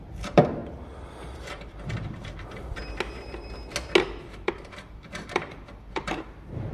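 Screwdriver clicking and scraping on a headlight mounting screw as it is unscrewed, with scattered sharp clicks against the plastic headlight housing; the loudest come about half a second in and about four seconds in.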